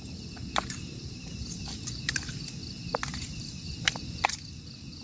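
Crickets chirping steadily in the background over a low rumble. Scattered sharp clicks and taps come from a fork and spoon working spaghetti against a plastic plate.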